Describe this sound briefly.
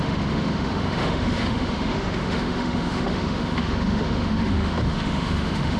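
A small boat's pot-hauling winch running steadily, drawing a lobster pot's line up from the seabed.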